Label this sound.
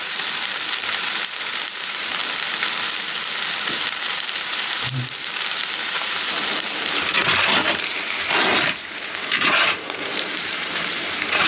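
sizzling food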